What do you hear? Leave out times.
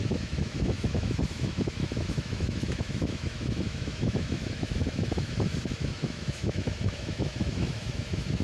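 A running fan: a steady, fluttering rush of air noise, deepest in the low end, as the moving air buffets the microphone.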